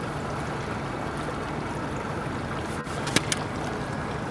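Steady low hum and rush of a boat under way on the water, with a couple of light clicks about three and a half seconds in.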